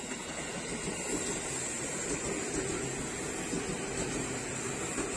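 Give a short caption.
JR 205 series electric commuter train (KRL) rolling past close by: a steady running noise with many small knocks from the wheels on the rails, building up as the train arrives.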